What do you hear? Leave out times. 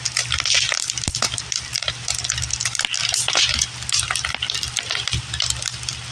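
Bonfire of scrap lumber boards crackling, with a constant irregular run of sharp pops and snaps, a few of them louder than the rest.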